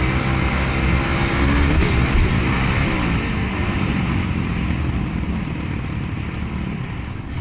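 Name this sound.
motorcycle engine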